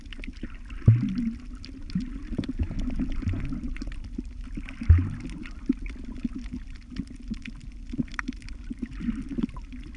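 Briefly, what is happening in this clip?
Muffled underwater sound of water moving around a submerged camera, with gurgles, short gulping sounds and a few sharp knocks scattered throughout.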